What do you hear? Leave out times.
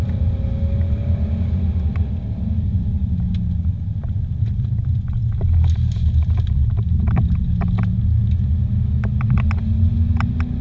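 Car engine and tyre rumble heard from inside the cabin, steady and low, with the engine note rising and falling through the bends.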